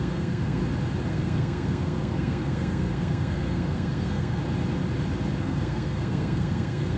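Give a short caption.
Steady low hum and rumble of a tanker's onboard machinery, unchanging throughout, with a few constant tones riding over it.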